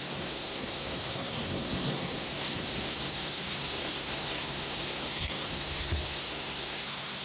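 Torrential rain pouring onto a road and garden, a steady dense hiss, with two short low thumps about four and a half and five and a half seconds in.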